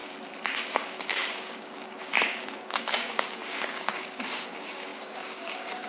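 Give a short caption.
Bubble-wrap packing being pulled and torn open by hand: irregular crinkling and crackling plastic, with a faint steady hum underneath.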